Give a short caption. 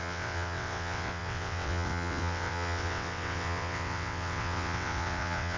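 Toyota Land Cruiser engine running under load as the 4x4 crawls through deep mud.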